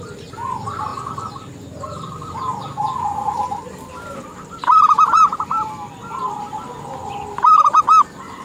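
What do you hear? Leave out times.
Female zebra dove (perkutut) calling.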